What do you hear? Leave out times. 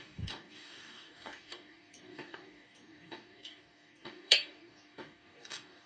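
Irregular light taps and clicks on a stainless steel plate as green chillies and fingers are set down on it.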